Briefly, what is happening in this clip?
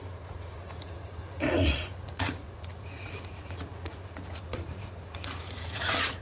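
Old toilet wax-ring residue being scraped up from around the floor flange and the tile, in several rough scraping strokes.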